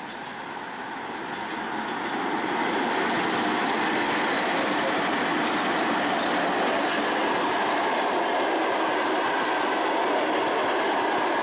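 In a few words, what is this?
passenger train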